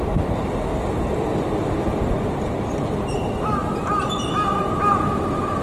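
Steady city background noise. About three and a half seconds in, a steady high tone and a few short, broken higher calls join it.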